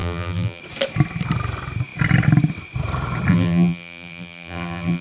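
Two male lions giving repeated low growls, each lasting about half a second to a second, as they feed together on an impala kill. A sharp crack sounds about a second in.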